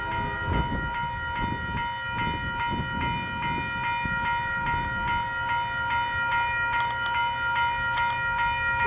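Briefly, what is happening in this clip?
Railroad grade-crossing warning bell ringing steadily and continuously, the crossing signal activated for an approaching train.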